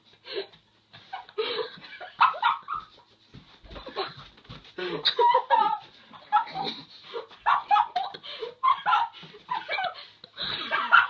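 Two young men laughing while chewing cookies, in many short, irregular bursts that start about a second in.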